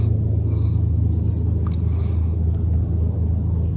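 Steady low background rumble, with a faint click about two seconds in.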